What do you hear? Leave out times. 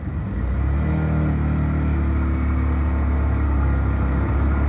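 Small engine of a Bajaj auto-rickshaw running while it is driven, heard from the driver's seat.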